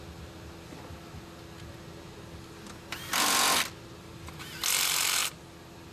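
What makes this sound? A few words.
power tool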